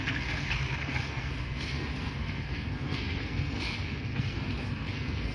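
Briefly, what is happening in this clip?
Passenger coaches of a departing diesel-hauled train rolling past, a steady rumble of wheels on the rails with occasional clacks over the rail joints.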